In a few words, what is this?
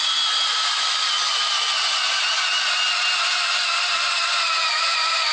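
cordless drill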